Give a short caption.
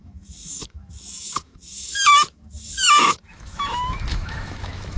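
Miniature schnauzer whining in a string of about six short, high-pitched squeals.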